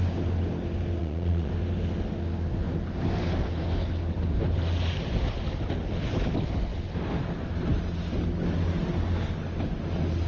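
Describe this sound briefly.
Outboard motor running steadily, pushing a small boat at trolling speed, with water rushing past the hull and wind buffeting the microphone.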